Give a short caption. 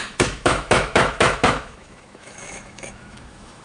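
Hammer driving nails through the nail slots of vinyl J-channel.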